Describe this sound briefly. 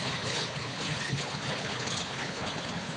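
Freight cars of a Southern Pacific train rolling past close by: a steady loud rumble of steel wheels on rail, with a rapid clatter of clicks as the wheels cross rail joints.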